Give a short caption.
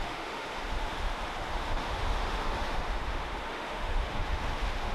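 Small waves breaking and washing up on a sandy shore: a continuous surf hiss that swells several times as waves come in. Underneath is a low, gusting wind rumble on the microphone.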